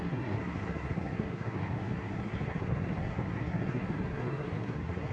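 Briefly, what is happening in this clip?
Steady drone of street traffic around a stationary rider.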